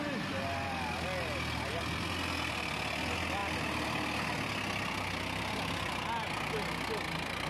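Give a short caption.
Diesel engine of a heavily loaded dump truck running hard and steady as it hauls up a steep dirt slope, the engine labouring under the load. Voices call out intermittently over it.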